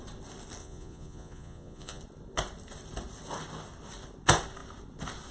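Plastic cling film crinkling as hands wrap and press it around two balls of dough, with a few sharp crackles, the loudest about four seconds in, over a steady hiss.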